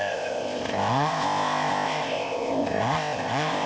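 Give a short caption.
Chainsaw cutting through the branches of a felled tree.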